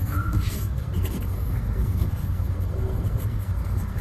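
A pen writing on notebook paper: faint, irregular scratching strokes over a low steady hum.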